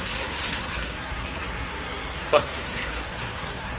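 Stream water flung up by hand and spattering back down onto the water's surface, strongest in the first second, then the steady wash of the shallow stream.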